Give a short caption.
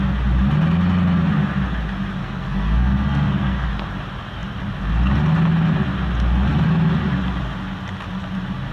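Pickup truck engine revving up and easing off again and again as the truck pulls on a cable rigged through pulleys to a tree, working under load.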